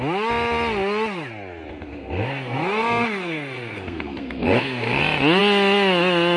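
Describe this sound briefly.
Two-stroke chainsaw revving up and down over and over.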